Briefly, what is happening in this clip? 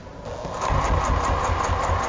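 Electric domestic sewing machine stitching through a fabric zipper panel.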